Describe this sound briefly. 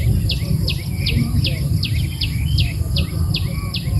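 Outdoor ambience.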